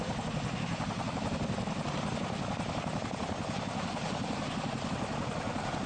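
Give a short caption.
Boeing CH-47 Chinook tandem-rotor helicopter flying low with a slung load: a steady rapid beat of the rotor blades with a high steady turbine whine.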